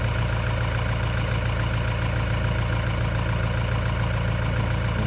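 Safari jeep's engine idling with a steady low hum.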